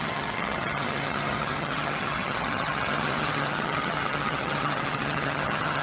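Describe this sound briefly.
Ford 7610 tractor's diesel engine working under load, with the carrot topper behind it clattering.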